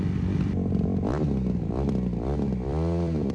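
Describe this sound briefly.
Suzuki RM-Z250 single-cylinder four-stroke engine running through an aftermarket Akrapovič silencer, idling between several sharp throttle blips that rise and fall in pitch.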